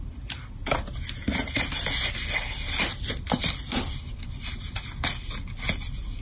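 Double-sided tape being peeled and pressed onto a small paper envelope: irregular soft crackles, rustles and small ticks of paper and tape being handled, with a sharper tick about three and a half seconds in.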